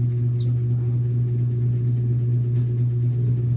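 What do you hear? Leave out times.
A steady low hum with a few fainter overtones above it, unchanging throughout, with a couple of faint light clicks.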